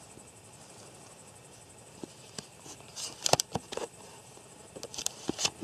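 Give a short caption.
Crickets chirping in a steady high-pitched trill.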